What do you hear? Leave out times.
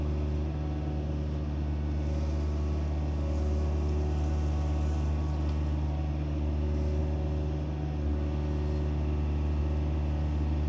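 Excavator engine running steadily at a constant speed.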